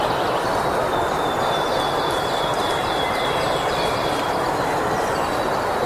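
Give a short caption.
Outdoor ambience.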